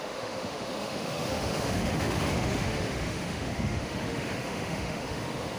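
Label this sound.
ocean waves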